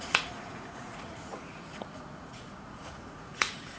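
Pages of a large art book being turned by hand: two sharp paper flicks, one about half a second in and one near the end, with a fainter tick in between.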